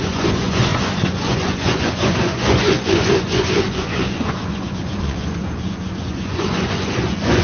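Whiteboard duster wiping marker writing off a whiteboard in repeated rubbing strokes.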